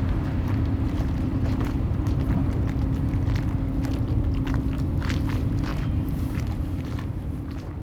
龍門漁港, Huxi Township - In the dock
In the dock, Tide
Zoom H2n MS +XY
Penghu County, Taiwan, 21 October, 10:07